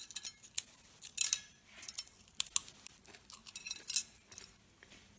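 Brittle freeze-dried fruit slices snapping and crackling as they are broken by hand, with light clicks of the pieces on a ceramic plate, in irregular sharp crackles.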